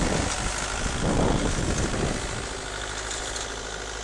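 Small diesel tractor engine running as it pulls a reaper-binder cutting and tying wheat. The first two seconds or so are louder and rougher, then it settles to a steadier, quieter run.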